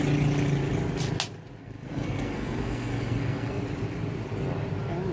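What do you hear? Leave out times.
Busy street ambience: a steady rumble of road traffic with faint chatter of people in the background and a few sharp clicks.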